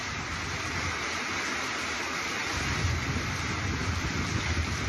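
Torrential rain pouring down steadily, with a low rumble that swells about two and a half seconds in and again near the end.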